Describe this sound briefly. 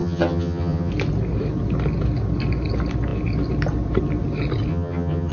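A man chewing a mouthful of boiled breadfruit with ackee: faint soft chewing and lip sounds, with a few small clicks.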